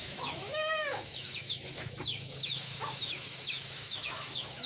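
A goat bleats once, about a second in: a single call that rises and falls. Behind it, short high falling peeps from birds repeat several times a second.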